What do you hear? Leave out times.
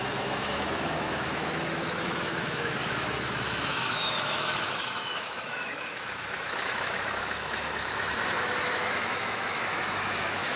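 Scania R560 truck's 16-litre V8 running through an open, straight-piped exhaust as the truck manoeuvres.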